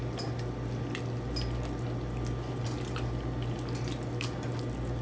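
A spoon stirring thick taco soup in a pot: wet, squelching liquid sounds with scattered clicks of the spoon against the pot, over a steady low hum.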